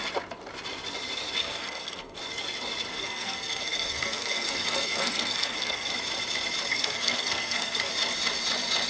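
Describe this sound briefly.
A turning gouge cuts the outside of a large wooden vessel spinning on a lathe, giving a continuous rasping hiss.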